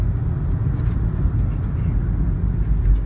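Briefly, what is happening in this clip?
Road noise of a moving car heard from inside the cabin: a steady low rumble of tyres and engine.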